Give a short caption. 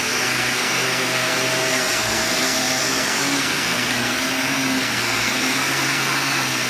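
Vax Commercial VCU-03C bagged upright vacuum cleaner running on carpet: a steady motor hum over a wide hiss of rushing air.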